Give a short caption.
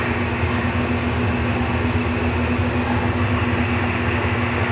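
Pot of sopas (milky chicken noodle soup) boiling: a steady hiss with a low hum underneath.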